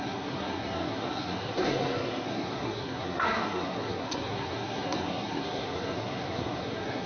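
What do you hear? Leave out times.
Small brass valve parts and snap-ring pliers being handled on a workbench: a few sharp metal clicks and light knocks as pieces are picked up and set down.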